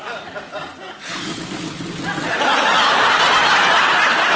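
Studio audience laughing. It starts low about a second in and swells to a loud, sustained laugh by about two and a half seconds in.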